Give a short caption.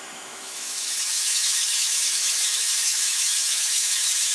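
Er-class 0-10-0 steam locomotive: a steady hum.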